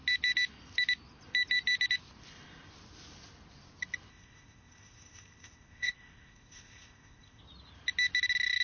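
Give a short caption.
Handheld metal-detecting pinpointer beeping at one steady high pitch as it is probed through dug soil: a couple of short beeps, a quick run of beeps.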